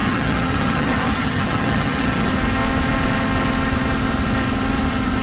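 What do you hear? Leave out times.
Hubsan X4 H501S quadcopter's brushless motors and propellers whining steadily in flight. Their pitch wavers up and down a little several times as the throttle changes.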